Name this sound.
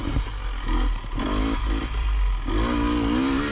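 dirt bike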